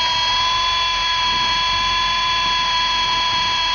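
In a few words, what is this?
RC helicopter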